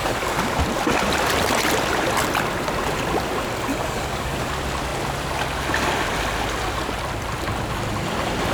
Shimen Dist., New Taipei City - The sound of the waves